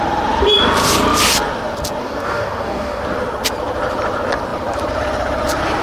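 Hero Honda Super Splendor motorcycle's single-cylinder four-stroke engine running steadily while riding along a dirt lane, heard up close from the pillion seat. A brief rush of noise about a second in and a few sharp clicks from the ride.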